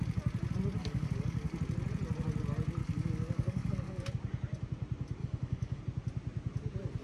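Motorcycle engine running steadily with a rapid low pulse, with faint voices over it partway through.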